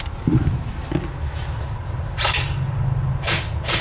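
Four sharp clicks over a low steady rumble: a quick pair about two and a half seconds in, then two more about a second later.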